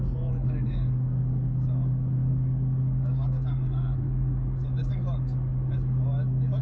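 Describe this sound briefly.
Supercharged 2007 Ford Mustang GT's 4.6-litre V8 under way.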